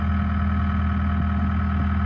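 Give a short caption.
John Deere 318D skid steer's diesel engine idling.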